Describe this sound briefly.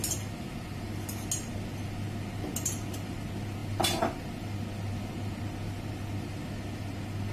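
Minced lamb and diced vegetables sizzling in a nonstick frying pan while a wooden spatula stirs and scrapes them.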